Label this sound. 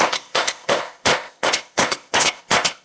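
hammer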